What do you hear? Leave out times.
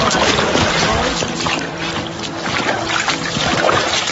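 Shallow river water flowing quietly, with scattered small splashes and clicks as people wade through it.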